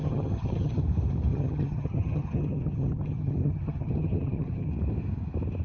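Wind buffeting the microphone: a loud, uneven low rumble, with a faint steady high tone running under it.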